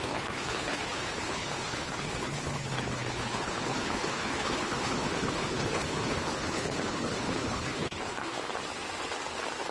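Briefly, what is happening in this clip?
Heavy rain pouring onto a flooded street as cars drive through deep standing water.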